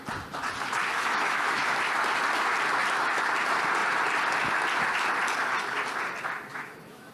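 Audience applauding: a few separate claps build into steady applause that dies away about six and a half seconds in.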